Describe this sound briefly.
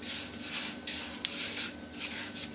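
Wooden spatula stirring white sesame seeds as they dry-roast in a nonstick pan: irregular scraping, rustling strokes of the seeds sliding over the pan, with a low steady hum underneath.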